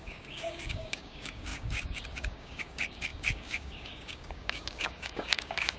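Small knife scraping and cutting the skin off a green banana held in the hand: a run of short, irregular scrapes and clicks.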